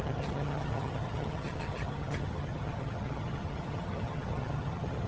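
Kia Parkway coach's diesel engine idling steadily, with two light clicks.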